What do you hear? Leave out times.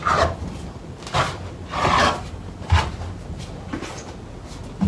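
Trowel scraping and spreading thinset mortar over a pre-sloped shower pan around the drain hole, bedding it for a bonding flange drain. Faint, irregular scrapes and strokes.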